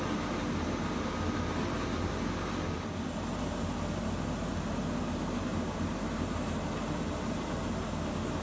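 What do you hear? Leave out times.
Laser cutting machine running: a steady whirring rush of its fans and extraction.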